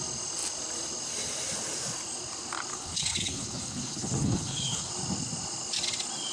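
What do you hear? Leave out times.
Steady chorus of crickets and other insects trilling at several high pitches.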